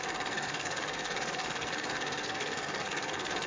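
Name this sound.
machine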